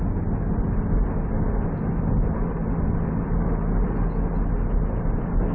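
Engine and road noise of a car in motion, heard from inside the cabin: a steady low hum.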